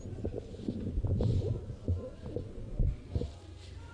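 A run of irregular dull thumps over low rumbling, the loudest about three seconds in.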